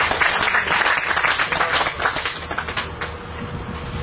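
Audience applauding, many hands clapping at once, the clapping thinning out and getting quieter toward the end.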